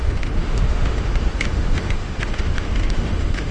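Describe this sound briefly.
Wind rushing over the microphone of a motorcycle moving through a heavy rain shower, with raindrops striking the camera as many sharp ticks and crackles.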